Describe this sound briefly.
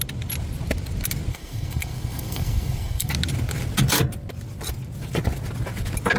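Metal clinking and clicking of bolts, nuts, washers and tools being handled.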